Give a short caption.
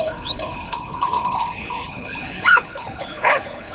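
A flock of sheep bleating, many separate calls from different animals sounding one after another and overlapping.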